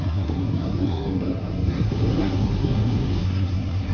Roma Termini, Roma RM, Italien - Regionale Veloce - Roma Termini (15:00)
train sounds. starting and stopping. people chatting. mobile phones ringing. the start of a journey.